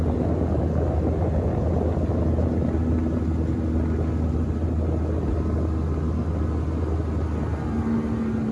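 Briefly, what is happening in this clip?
Boat's outboard motor running under way with a steady drone.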